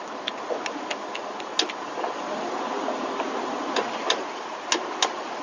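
Stern-drive engine of a Sea Ray 280 bow rider idling with a steady hum, with scattered sharp clicks and taps through it.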